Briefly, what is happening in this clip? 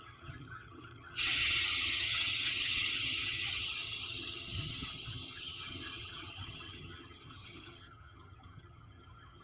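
A loud hiss of air venting from a tipper truck's pneumatic system.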